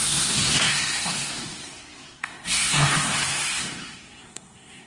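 Pneumatic cylinders on a solar panel framing machine venting compressed air in two sudden hisses, about two and a half seconds apart. Each hiss fades away over a second or so, and each carries a short click.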